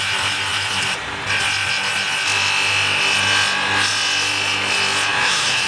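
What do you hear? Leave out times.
Bamboo spoon pressed against a motor-driven drum sander, a steady abrasive hiss of wood on the spinning sanding sleeve over the motor's hum.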